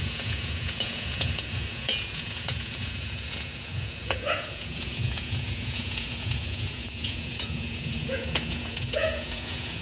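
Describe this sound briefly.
Sliced snake gourd rings frying in hot oil in a wok with a steady sizzle. A metal spatula stirs and turns them, scraping and clicking against the pan now and then.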